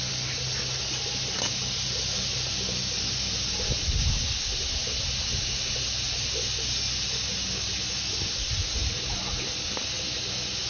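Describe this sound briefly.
Steady background hiss with a faint low hum.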